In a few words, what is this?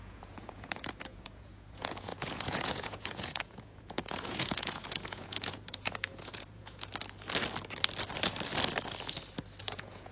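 plastic bag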